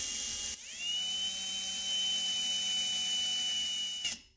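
Cordless drill with a quarter-inch twist bit boring through a pilot hole in a pottery wheel's metal wheel head: a steady motor whine that stops under a second in, spins back up and runs about three more seconds, then stops, with a short burst at the very end.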